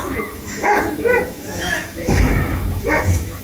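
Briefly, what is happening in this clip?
A dog barking and yelping in short repeated calls, mixed with voices.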